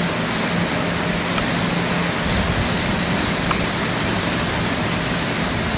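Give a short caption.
Steady outdoor background of a continuous high-pitched insect chorus over a low, even hum.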